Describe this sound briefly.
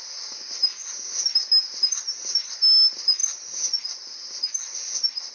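Compressed air hissing into the cylinder of a Stuart half beam model steam engine from a hose nozzle held to its valve port, working the new piston to and fro as a first run test. A few separate puffs of air first.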